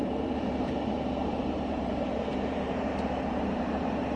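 Steady, loud running noise of the aerial ladder truck's engine and hydraulics as the ladder swings round.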